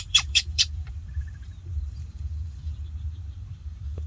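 A small animal gives a rapid run of high-pitched chirps, about five a second, which stops about a second in. A steady low rumble runs underneath, with a few faint ticks afterwards.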